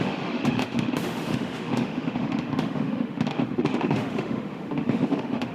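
A fireworks display going off in rapid succession: a dense run of sharp bangs and crackles that thins out toward the end.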